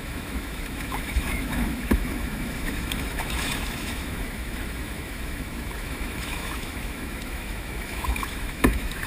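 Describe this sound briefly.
Water sloshing and paddle strokes around a plastic sit-on-top kayak drifting down a shallow river, with a few sharp knocks.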